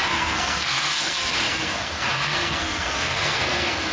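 Outdoor showground background of vehicle engines running, with a rushing hiss that swells and fades several times.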